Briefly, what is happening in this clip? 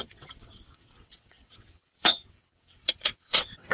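Handling and assembly sounds from a wooden folding table and its frame: scattered sharp clicks and knocks and short scrapes and rubs, in irregular bursts with quiet gaps between.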